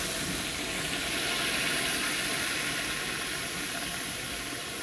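Water poured into a pot of hot oil with frying moong dal and spices, hissing and sizzling steadily as it hits the hot oil, peaking about two seconds in and easing slightly toward the end.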